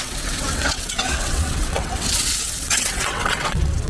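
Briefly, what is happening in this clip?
Sorghum hotteok frying on an oiled griddle with a steady sizzle, broken by many sharp clinks and knocks as stainless-steel presses are set down on the dough.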